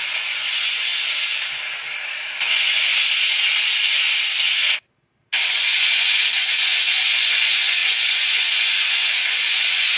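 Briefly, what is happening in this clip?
Handheld steam cleaner jetting steam onto a greasy stove.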